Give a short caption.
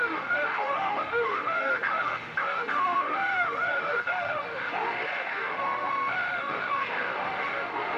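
Distorted, unintelligible voices of other stations received through a Galaxy CB radio's speaker on channel 28. The speech warbles and wavers over a steady hiss and a low hum from the radio.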